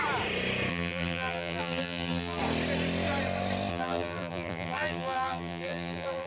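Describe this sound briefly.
A motor vehicle's engine running close by.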